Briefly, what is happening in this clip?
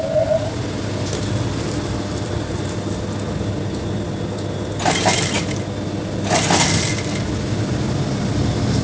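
JACK industrial sewing machine running steadily, stitching a binding strip along a blouse armhole.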